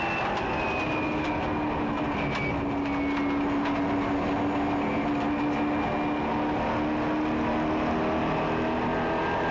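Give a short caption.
Ethanol-fuelled racing super truck's engine at speed, heard from inside the cab.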